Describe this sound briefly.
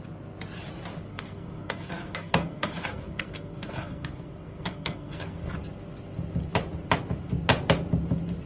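Metal spatulas striking and scraping a stainless-steel ice-cream-roll cold plate as they chop a freezing ice cream mix.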